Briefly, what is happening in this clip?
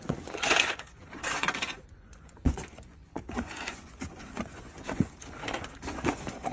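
Cardboard model-kit boxes being shuffled and pulled out of a cardboard carton by gloved hands.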